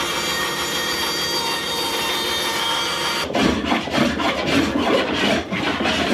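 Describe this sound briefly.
Bandsaw running and cutting along a wooden canoe paddle shaft to taper it, a steady whine with the blade in the wood.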